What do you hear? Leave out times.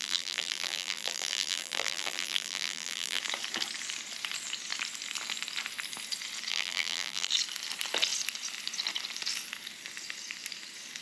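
An egg sizzling and crackling in hot oil in a small non-stick camping pan over a canister gas stove, with a wooden spatula scraping and tapping against the pan.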